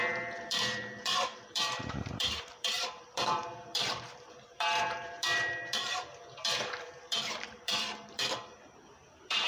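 A metal spatula and ladle knocking against a metal wok while stirring, each knock a sharp clank that rings on briefly, about two a second, with a short pause near the end.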